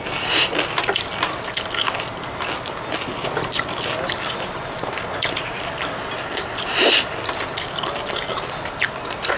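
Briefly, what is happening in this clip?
Close-up chewing and crunching of fresh raw vegetables and herbs eaten with a raw beef salad, with sharp crunchy bites now and then.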